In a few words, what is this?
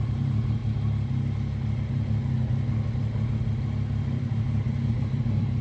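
motorcycle exhaust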